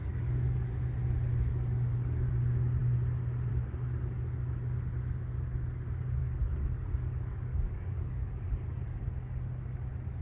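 Steady low outdoor rumble with a faint hiss, easing slightly after about four seconds.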